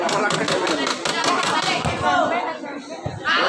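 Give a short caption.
Crowd of spectators chattering and shouting over one another.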